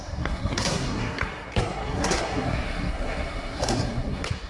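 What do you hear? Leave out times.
Skateboard wheels rolling on a concrete floor with a steady low rumble, broken by about nine sharp knocks and thuds at irregular spacing as boards hit the ground.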